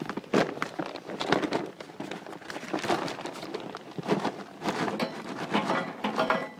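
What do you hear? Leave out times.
Charcoal briquettes being poured into a Slow 'N Sear's stainless steel basket in a Weber kettle grill: a dense clatter of briquettes knocking against each other and the metal.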